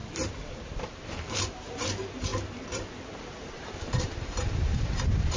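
Koi fish (climbing perch) being scaled against the blade of a boti: short rasping scrape strokes, roughly two a second, with low handling noise building near the end.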